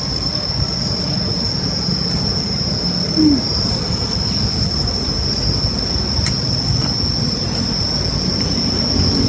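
Steady high-pitched insect chirring, one unbroken tone, over a low background hiss, with a brief low falling hum about three seconds in.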